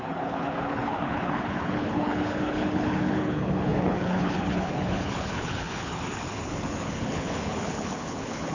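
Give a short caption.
Twin-engine jet airliner on landing approach passing low overhead.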